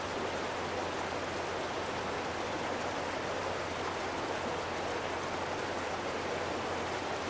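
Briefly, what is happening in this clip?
Steady rushing of water from a small stream, with a steady low hum underneath.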